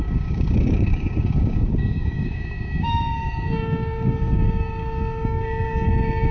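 Railway warning horn at a level crossing: a long, steady sound of several held tones together, with a lower tone joining about three seconds in, over wind rumble on the microphone.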